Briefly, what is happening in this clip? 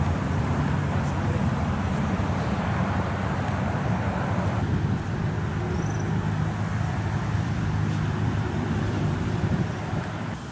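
Motor vehicle traffic.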